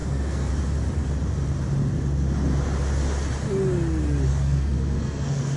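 Passenger ferry's engines running with a steady low drone, over the rush of wind and water along the moving hull.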